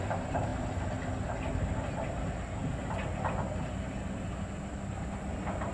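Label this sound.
truck engine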